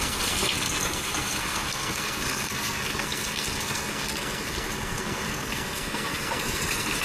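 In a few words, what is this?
road roller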